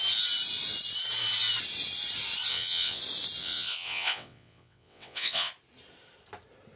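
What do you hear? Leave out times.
Milwaukee M18 Fuel cordless grinder cutting through a seized shipping screw by the boiler's burners. It runs in long cuts with a few brief breaks.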